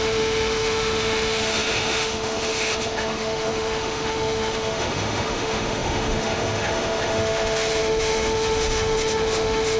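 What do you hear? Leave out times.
Macaroni production line running: a single-screw pasta extruder and its motors give a steady mechanical hum with a constant whine.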